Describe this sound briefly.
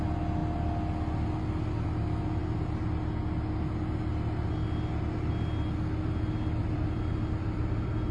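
Diesel engines of Bomag single-drum road rollers running steadily.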